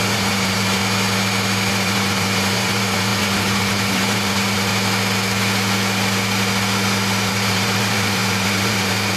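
3D printer running as it prints a small plastic part: a steady whir of its cooling fans with a low, even hum.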